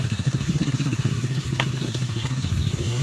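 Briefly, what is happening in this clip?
Motorcycle engine idling steadily, with a few faint light clicks over it.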